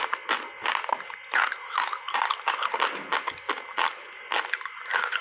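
Chewing of refrozen passionfruit reshape ice coated in matcha powder: sharp, irregular crunches, about three a second.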